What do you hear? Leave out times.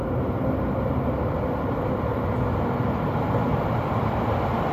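A train approaching along the platform.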